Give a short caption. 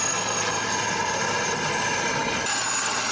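Aircraft engine running steadily, with a high whine that slowly falls in pitch.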